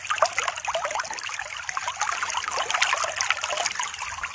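Shallow spring water trickling and bubbling over gravel and stones in a small hillside stream: a busy, continuous patter of little bubbling sounds.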